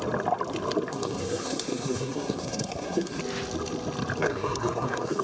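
Underwater sound picked up by the camera: a scuba diver's exhaled bubbles gurgling, with constant small crackles and clicks and a faint steady hum.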